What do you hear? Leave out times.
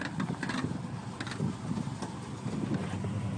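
1970 Chevrolet El Camino running on the road.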